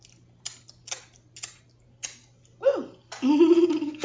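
Wet lip smacks from a person licking sauce off her fingers and eating a last bite: four sharp smacks about half a second apart. Then a short falling voice sound and a loud exclaimed "Woo!" near the end.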